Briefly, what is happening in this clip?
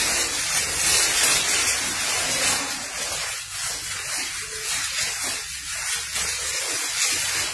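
Rustling and rubbing of a plastic PPE gown and gloves as they are peeled off and handled, a continuous crinkling with irregular louder scrapes.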